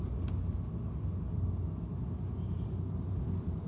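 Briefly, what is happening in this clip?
City bus heard from inside the passenger cabin while driving: a steady low engine and road rumble with some tyre and rattle noise above it.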